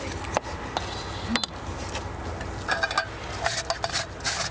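A few knife taps on a cutting board as tomatoes are diced. About three seconds in, a tomato starts being rubbed on a box grater in rasping strokes, about two a second.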